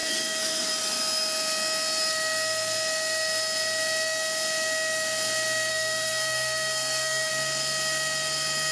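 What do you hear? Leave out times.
Electric motor and propeller of a Seawind-X RC seaplane running at a steady speed in a ground run-up, a constant high-pitched whine that holds one pitch throughout.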